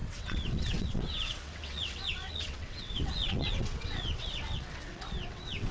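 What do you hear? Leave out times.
Chickens peeping.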